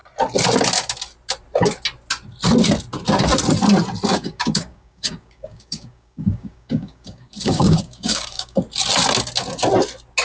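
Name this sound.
refrigerator packing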